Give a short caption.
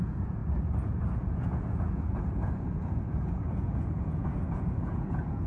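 Freight train cars rolling past close by: a steady, loud rumble of steel wheels on the rails with faint clicks.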